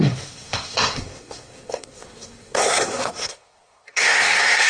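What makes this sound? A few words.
drill press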